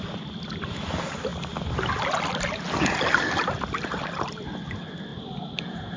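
Steady rush of flowing river water, with a few faint clicks scattered through it.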